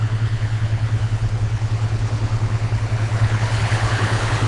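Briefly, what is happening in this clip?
Ocean waves washing in.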